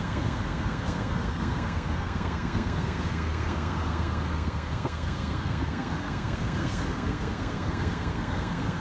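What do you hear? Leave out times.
Steady loud rush of wind through an open window of a moving car, mixed with road noise.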